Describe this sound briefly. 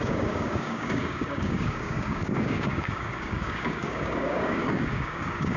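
Wind buffeting an outdoor microphone: an irregular low rumble that gusts up and down.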